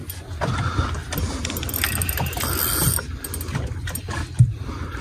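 Spinning reel being cranked against a hooked fish, its gears clicking and whirring as line is wound in, with a sharp knock about four and a half seconds in.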